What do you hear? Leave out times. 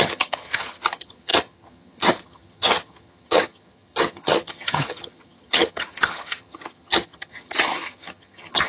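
Hands squishing, poking and folding thick slime, giving an irregular run of sharp pops and crackles as trapped air bursts, with softer squishing sounds between.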